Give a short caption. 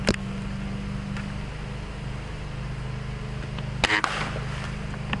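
Steady hum of a lawn mower engine running in the background, with scattered short clicks and knocks from the airsoft rifle being handled.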